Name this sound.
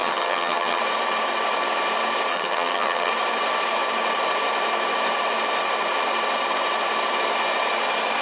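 lathe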